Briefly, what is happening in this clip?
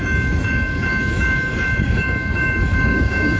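Loaded intermodal freight train rolling past at close range: a steady rumble of wheels on rail as the double-stack container cars and trailer flatcars go by, with a steady high-pitched whine running over it.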